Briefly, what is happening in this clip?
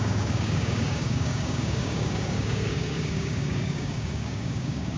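Steady low outdoor background rumble with a fainter hiss above it, even throughout, with no distinct calls or knocks.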